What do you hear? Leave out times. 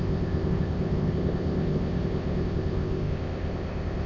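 Volvo B10L bus's rear-mounted diesel engine running, heard from inside the passenger cabin.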